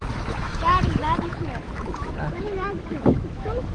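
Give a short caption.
Water running and lapping along a Hobie kayak's hulls as it moves across a lake.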